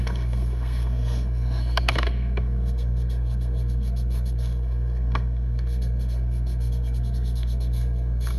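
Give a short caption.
Arteza colored pencil scratching on paper in short, repeated shading strokes, over a steady low hum.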